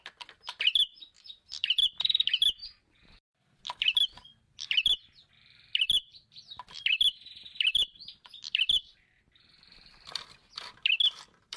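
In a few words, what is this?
tailorbird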